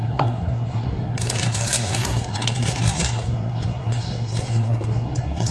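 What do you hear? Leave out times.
Thin plastic film crinkling and tearing as it is peeled off a cheese chikuwa, in two stretches of rustling.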